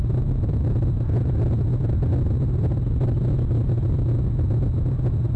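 A steady low rumble, even in level throughout.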